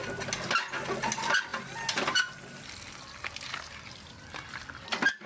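Metal hand pump worked by its handle, each stroke giving a short clank, about four strokes in the first couple of seconds and another near the end, while water gushes from the spout into a bamboo basket. Between strokes the water keeps splashing as small fish are rubbed clean in the basket.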